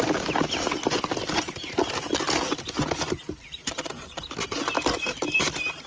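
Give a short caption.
A brood of Pekin ducklings peeping.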